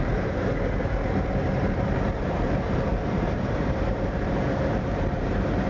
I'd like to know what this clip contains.
Sound effects > Other
Solo Skydive Interior plane freefall, descent under canopy and landing Recorded on SONY DCR-PC110 Video Camera